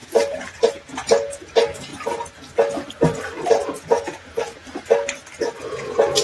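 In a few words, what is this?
water drips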